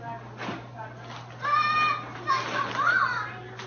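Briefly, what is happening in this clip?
Indistinct voices in a room.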